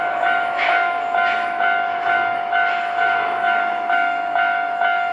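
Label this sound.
level crossing bell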